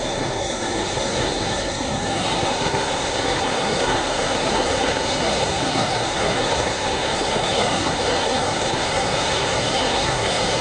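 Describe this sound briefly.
Hand-held gas torch flame burning with a steady hiss as it heats copper pipe fittings for sweat-soldering.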